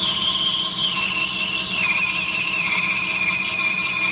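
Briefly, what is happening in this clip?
Thin parting blade cutting off a brass part on a running metal lathe.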